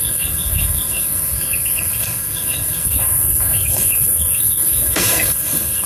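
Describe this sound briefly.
Forest insects droning high and steady.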